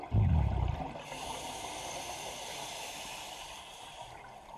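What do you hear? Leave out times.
Scuba regulator breathing underwater.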